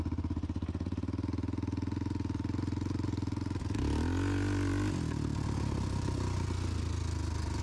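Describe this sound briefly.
Big-bored Honda 400EX quad's single-cylinder four-stroke engine running steadily under way.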